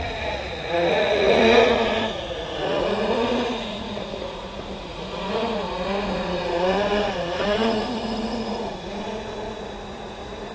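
Small electric RC motors whining, the pitch rising and falling again and again with the throttle, loudest about one and a half seconds in.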